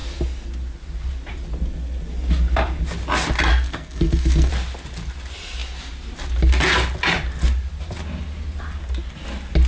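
Kitchen handling noises: a plastic bag rustling and dishes clattering in irregular bursts, loudest about three and a half and six and a half seconds in, with a sharp knock about nine and a half seconds in, over a low steady hum.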